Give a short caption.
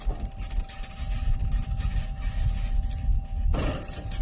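NASA's recording of the Perseverance rover driving on Mars: its metal wheels grinding and scraping over rock in long rough stretches, with steady high tones running through and a low rumble underneath.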